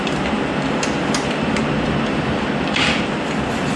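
Light clicks and one sharp clack about three seconds in as a paramotor's tubular hoop frame section is worked loose from the frame, over a steady background hum.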